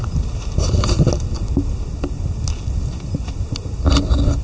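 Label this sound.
crackling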